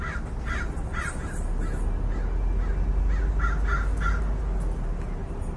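A crow cawing in two runs of short repeated caws, four or five calls each, the second run starting about three and a half seconds in, over steady outdoor background noise. A wind-chime tone stops just at the start.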